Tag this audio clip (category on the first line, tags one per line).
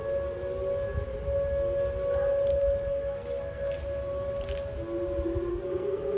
Sound effects > Other mechanisms, engines, machines
city
disaster
drill
siren
test
tornado
warning